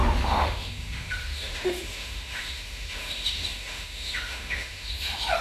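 Chickens clucking in short, scattered calls, with one longer call falling in pitch about five seconds in.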